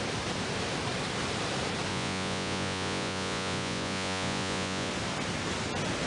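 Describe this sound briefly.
Steady rushing of the Pailón del Diablo waterfall on the Río Pastaza, a loud, even wall of water noise.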